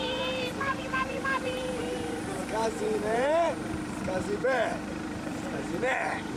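Wordless voice sounds that slide up and down in pitch in several short arcs, over a steady droning hum.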